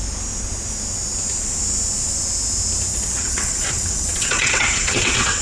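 Cicadas droning steadily outside an open window. Near the end comes a quick flurry of keyboard typing, the loudest sound here.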